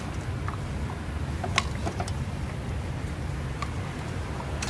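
Light clicks and taps of a carburetor's plastic choke cap and its spring being fitted against the metal choke housing. A sharp click at the start and another just under two seconds in, fainter ticks scattered between, over a low steady hum.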